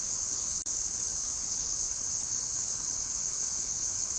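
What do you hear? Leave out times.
Evening chorus of crickets trilling steadily at a high pitch.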